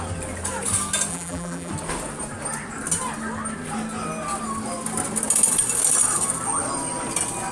Soundscapes > Indoors
Seaside Penny Arcade Atmos
Field recording of the interior of a seaside end-of-the-pier slot machine amusement arcade.
ambience, amusements, arcade, atmos, field-recording, game, games, penny-pusher, pier, seaside, slot-machines